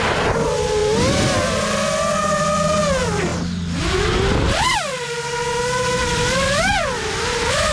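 FPV drone motors whining, the pitch dipping low about three and a half seconds in, then rising sharply in quick throttle punches about five and seven seconds in. Drift cars' engines run lower underneath.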